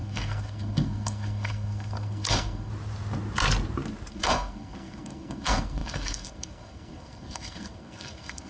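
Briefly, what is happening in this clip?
Clear slime being squeezed, kneaded and stretched by hand, making sharp wet clicks and pops.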